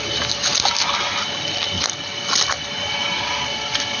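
Handling noises around a mesh keepnet of carp: a few sharp clicks and knocks over a faint steady hum.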